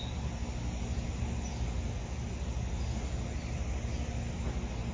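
Outdoor background: a steady low rumble with a few faint, short high chirps; no clear handling knocks.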